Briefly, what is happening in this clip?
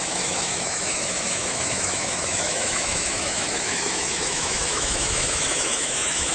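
Tubewell water gushing from an outlet pipe into a concrete tank and spilling over its edge: a steady rush of falling, splashing water.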